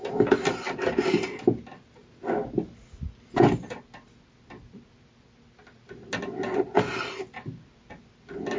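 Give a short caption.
Sashimi knife slicing through thick, torch-seared squid mantle on a cutting board.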